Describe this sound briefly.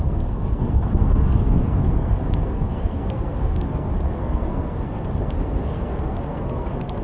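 Wind buffeting a GoPro camera's microphone inside its housing as it rises under a high-altitude balloon: a muffled low rumble that swells and fades in gusts, with a few faint ticks.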